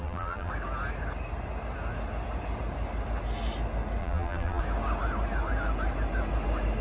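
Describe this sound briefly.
Freight train passing close by: intermodal cars rolling past with steady wheel and rail noise.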